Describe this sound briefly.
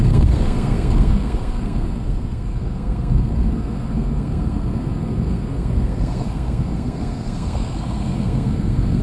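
BMW E90 330i's N52 3.0-litre straight-six heard from inside the cabin, driving along with steady road and tyre rumble.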